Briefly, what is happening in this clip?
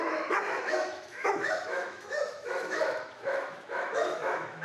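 Shelter dogs barking and yipping without let-up, many calls overlapping at once.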